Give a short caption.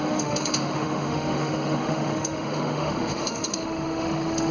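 Mercedes-Benz OM457LA inline-six turbodiesel of an articulated O500 UA city bus pulling hard at full throttle, heard from inside the cabin.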